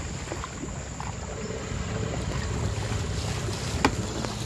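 Steady low rumble and water noise of a small boat moving on a river, with one sharp click about four seconds in.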